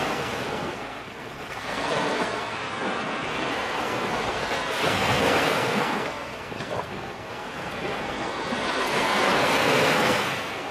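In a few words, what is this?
waves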